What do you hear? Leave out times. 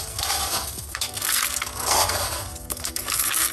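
Washed gravel being added to a clay pot, clattering and crunching in a series of irregular bursts, with stones clicking against each other and the pot.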